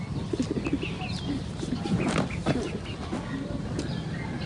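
Chickens clucking, with short high chirps and one sharp tap about two and a half seconds in.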